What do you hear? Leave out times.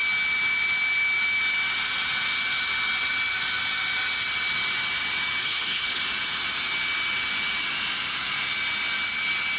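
Makita UB1102Z 600 W corded electric blower running at speed: a steady high whine over a rush of air.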